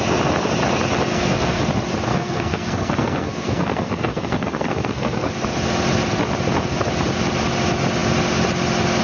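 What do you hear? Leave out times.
Small boat's engine running steadily underway, with wind buffeting the microphone.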